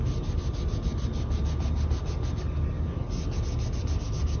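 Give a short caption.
Fingertip rubbing over a matte glass screen protector on a phone, a faint, dry, scratchy friction sound made of many small repeated strokes.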